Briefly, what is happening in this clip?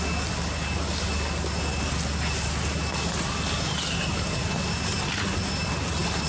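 Long-tailed macaques picking food from a metal tray: scattered light clicks and taps over a steady outdoor background.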